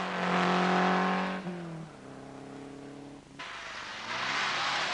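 Porsche sports car engine running hard on a hill climb. Its pitch steps down and the sound fades about two seconds in, then it grows louder again near the end with a rushing hiss as the car comes closer.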